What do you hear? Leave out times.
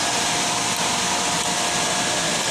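Steady drone of machinery noise, like a large fan or ventilation.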